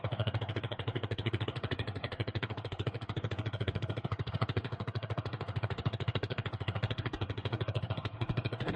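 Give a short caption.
Small engine of a motorized outrigger boat running steadily at cruising speed.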